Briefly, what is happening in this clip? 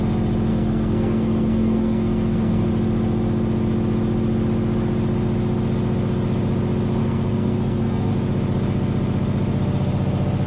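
Straight-piped diesel engine of a loaded semi truck, heard from inside the cab, running steadily with a deep, even drone and little change in pitch.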